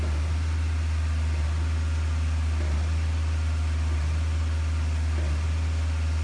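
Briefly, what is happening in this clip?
Concrete pump running steadily, a loud low drone with a faint regular pulse, as concrete is pumped through the hose into a foundation footing.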